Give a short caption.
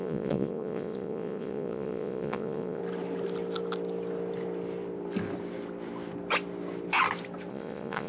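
Boat's outboard engine idling, a steady low hum.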